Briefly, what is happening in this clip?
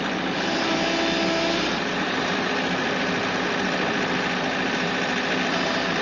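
Bobcat Toolcat utility machine's diesel engine running under load while its front attachment digs a post hole in the soil.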